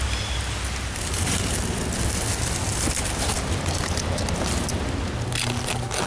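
Mostly near silence with faint scattered rustling. Near the end come a few sharper clicks and rustles as a small knife cuts clustered mushrooms from the base of a tree stump.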